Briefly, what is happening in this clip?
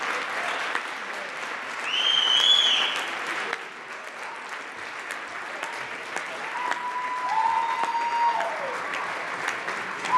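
Audience applauding steadily, with scattered cheering shouts over the clapping.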